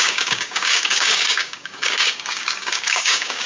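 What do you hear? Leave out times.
Crinkling of a paper packet of powdered sugar as it is handled and opened: a quick, irregular run of sharp crackles.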